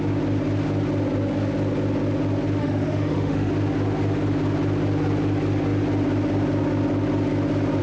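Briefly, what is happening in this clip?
Diesel engines of the Garinko icebreaking ship running at a steady cruise, a low even drone with a fine rapid pulse, over the rushing, churning water of the wake behind the stern.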